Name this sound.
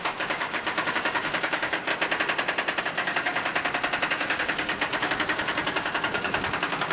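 hydraulic breaker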